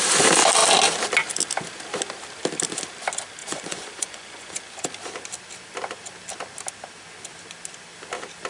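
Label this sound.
electrical tape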